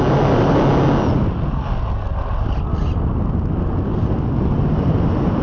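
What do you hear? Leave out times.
Wind buffeting the on-board keychain camera's microphone on an electric RC foam airplane in flight, mixed with the whine of its electric motor and propeller.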